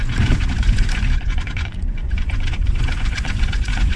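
Pickup truck driving over a rough, graded gravel desert road, heard from inside the cab: a steady low rumble from the tyres and engine, with a constant crackle of small clicks and rattles from gravel under the tyres and the shaking cab.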